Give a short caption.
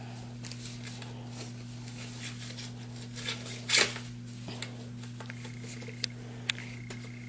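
Plastic tubes and connector pieces of a snap-together chair kit being handled and pushed together: scattered small clicks, taps and brief rustles over a steady low electrical hum.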